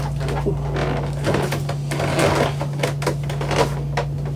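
Footsteps and light knocks going down a yacht's interior stairway, over a steady low hum, with one sharper knock near the end.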